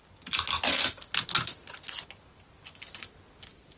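Sticky tape pulled off a desk tape dispenser and torn off, a loud rasp about half a second in, followed by a few light taps and rustles as the tape is pressed down onto card.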